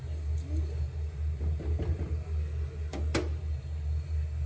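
Steady low rumble while a thick tamarind chutney is stirred in a pot on a gas stove. Two sharp knocks come close together a little after three seconds in.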